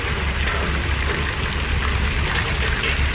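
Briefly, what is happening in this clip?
Water spouting from a stone lion fountain and splashing into its basin.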